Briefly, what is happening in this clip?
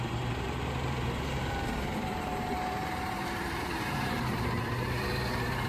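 Autocar CNG automated side-loader garbage truck running at the curb while its hydraulic arm picks up and dumps carts.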